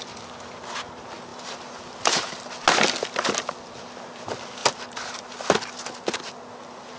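Dry wooden sticks snapping, two sharp cracks about two-thirds of a second apart, followed by several lighter knocks and cracks as branches are set down on a pile of firewood.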